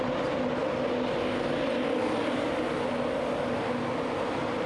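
InterCity 225 electric train (Mark 4 coaches with a Class 91 locomotive) pulling away along the platform: a steady electric hum over the rumble of wheels on the rails.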